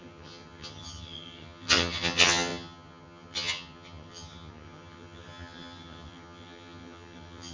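Doors being handled by hand: a clattering rattle about two seconds in, a sharp click about a second later, and a pair of dull thumps a little after the middle.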